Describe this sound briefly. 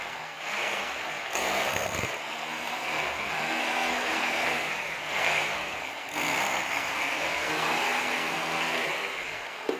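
Corded electric drill boring holes into a plastered masonry wall at floor level. It runs in long stretches, with a few short pauses where the motor slows and spins back up as the bit is moved to the next hole.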